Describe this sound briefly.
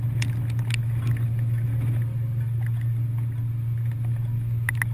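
Steady low drone of a commuter ferry's engines.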